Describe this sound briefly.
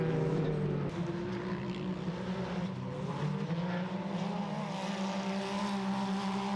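Side-by-side (UTV) race cars' engines revving up and down as they race on a dirt short course, several engines overlapping.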